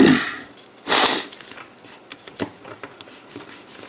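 Sheet of paper rustling and crinkling as it is folded back over and creased by hand. A loud rustle at the start and another about a second in, then faint scattered crackles.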